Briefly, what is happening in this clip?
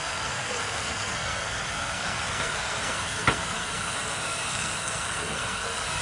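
Steady hiss of a fire hose's high-pressure water stream, fitted with a 1⅛-inch nozzle, spraying out and falling as spray on the water.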